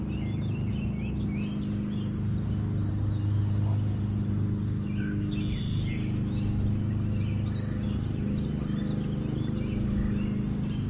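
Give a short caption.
Birds chirping on and off over the steady low drone of a motor.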